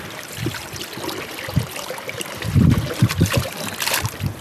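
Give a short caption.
Water sloshing and splashing in a small wooden boat as a bucket of water is tipped out, with knocks and thumps against the hull from handling.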